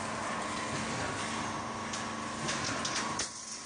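Automatic fence mesh panel welding and bending machine running with a steady hum and a whine, while its gantry gripper carries a welded wire mesh panel. Near the end come a few sharp knocks, the last and loudest about three and a half seconds in, after which the running noise drops a little.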